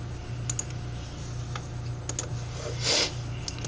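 Computer mouse clicks, several in quick pairs, over a faint steady low hum. A brief louder noise comes about three seconds in.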